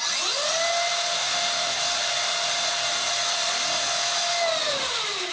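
Electric motor and gear drivetrain of a LaTrax Teton RC truck driving its wheels in the air at full throttle, about 3700 RPM. The whine rises quickly to a steady high pitch, holds for about four seconds, then falls away as the wheels spin down near the end.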